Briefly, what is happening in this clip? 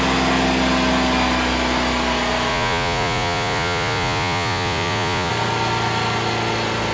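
2014 Jeep Compass's 2.4-litre four-cylinder engine held at high revs, about 4,000 RPM, running steadily.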